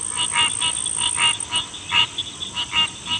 Sound effects > Animals
Wetland - Evening Pond at Hawk's Point Golf Course; Includes American Green Tree Frog, American Bullfrog, and Various Birds
Evening at Hawk's Point Golf Course at the pond where the calls of American green tree frog, American bullfrog, Canada goose, red-winged blackbird, and northern mockingbird are heard.
tree-frog, red-winged-blackbird